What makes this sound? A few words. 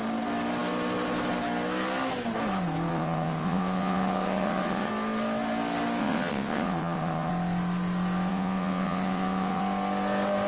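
car engine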